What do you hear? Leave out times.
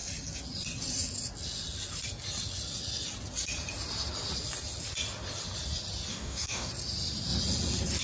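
Small eight-servo biped robot walking on a stone-tiled floor.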